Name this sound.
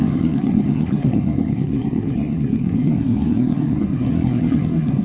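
motorcycle engine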